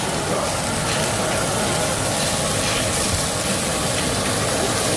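Meat sizzling on a charcoal-fired tabletop grill over a steady low rumble, with a light tap of the metal tongs on the grate about three seconds in.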